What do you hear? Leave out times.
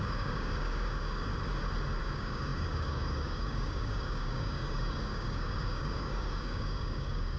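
Stage 1 remapped Ford Fiesta mk8 1.5 TDCi four-cylinder turbodiesel driving at speed: a steady low engine drone that swells slightly now and then, under a loud continuous rush of road and wind noise.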